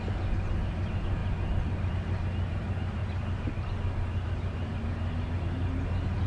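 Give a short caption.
3TE10M diesel locomotive's 10D100 two-stroke opposed-piston engine running with a steady low drone as it moves a freight train slowly along the station track.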